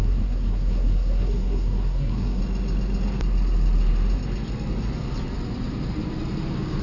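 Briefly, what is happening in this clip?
A car driving along a road: steady engine and tyre noise.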